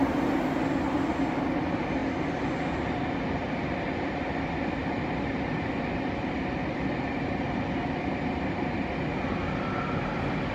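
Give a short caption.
Interior running noise of a Nagoya subway 6050 series train with Toyo IGBT-VVVF traction equipment: a steady rumble of wheels on rail, with faint tones drifting slowly in pitch.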